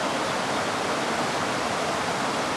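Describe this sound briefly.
Waterfall: a steady, even rush of falling water.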